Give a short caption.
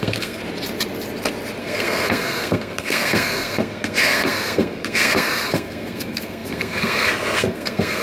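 Plastic decal squeegee rubbed back and forth over the transfer tape of a vinyl letter decal on a lifebuoy, working the adhesive down so the letters come off the backing paper.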